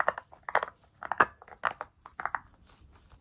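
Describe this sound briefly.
Teething puppy chewing a spiky rubber ball, with the crinkle of the plastic-backed puppy pad under her.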